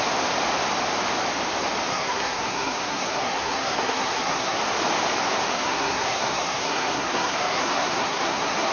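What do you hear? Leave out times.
Fast, swollen floodwater of a river in flood rushing past the bank and through trees, a steady loud rush of water with no breaks.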